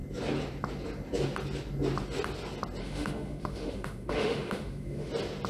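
Computer mouse being dragged and clicked to hand-write on screen: soft scraping strokes broken by about a dozen sharp, irregular button clicks, over a faint steady low hum.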